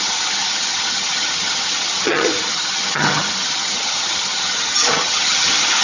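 Grated cucumber and tempering frying in oil in a kadai on a gas stove, a steady sizzle, with three sharp knocks, the loudest about two seconds in.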